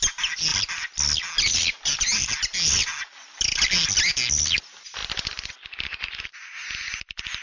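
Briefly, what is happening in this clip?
Swiftlets' roosting call ('suara inap'), the kind of lure recording played to draw swiftlets into a nest house to roost: fast, dense, buzzy chattering clicks.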